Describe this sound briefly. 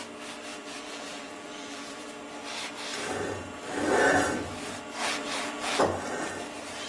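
A rag wiping and rubbing around the inside of an electric motor's bearing housing bore, clearing off excess retaining compound.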